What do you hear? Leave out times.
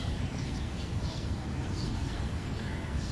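Birds chirping and calling on and off over a steady low background rumble.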